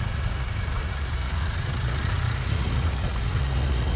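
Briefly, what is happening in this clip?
Riding motorcycle at road speed: wind rushing and buffeting over the microphone, with the engine running underneath.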